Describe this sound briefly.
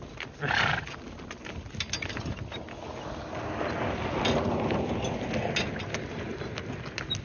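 A pair of harnessed donkeys walking and pulling a cart over gravel: a steady patter of hoofbeats and crunching gravel.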